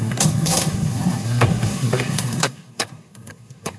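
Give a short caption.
Computer keyboard typing: irregular key clicks, a few strokes at a time.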